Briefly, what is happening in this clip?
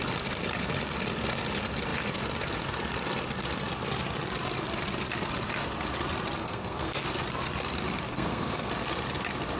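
Black Cat Bellagio Fountain, a ground firework fountain, spraying sparks with a steady hiss broken by scattered crackles and sharp pops.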